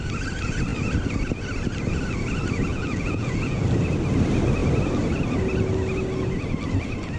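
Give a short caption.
Spinning fishing reel being cranked steadily.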